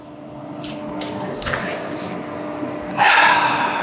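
Steady hum of a MaxVac extraction unit running near full power, swelling slightly. About three seconds in comes a short, loud, breathy huff.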